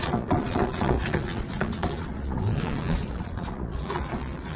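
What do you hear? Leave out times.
Hands pressing and spreading crumbly ma'amoul dough into an aluminium baking tray: irregular soft rubbing, patting and scraping of dough against the metal.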